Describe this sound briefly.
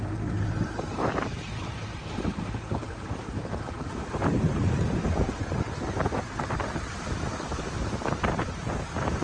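Boat motor running steadily under way, a constant low hum.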